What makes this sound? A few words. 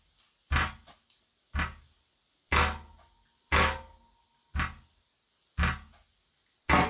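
table thump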